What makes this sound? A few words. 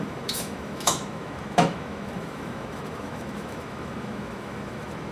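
handling noise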